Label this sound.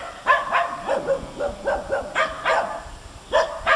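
dog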